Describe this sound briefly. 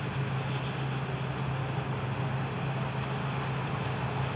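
New Holland CX820 combine harvester running steadily as it cuts wheat: an even engine and threshing drone with a strong low hum.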